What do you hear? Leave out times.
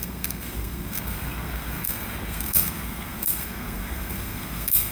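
Steel bonsai scissors snipping through the roots of a cypress: a string of sharp, separate clicks at irregular intervals, about eight cuts.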